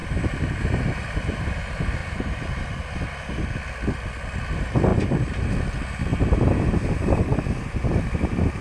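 Komatsu PC hydraulic excavator running, a low machine noise that eases for a few seconds about one and a half seconds in and swells again later and near the end.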